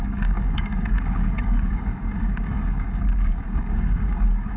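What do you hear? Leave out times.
Mountain bike rolling along a dirt road, heard as a steady low rumble of wind buffeting the camera microphone and tyre noise.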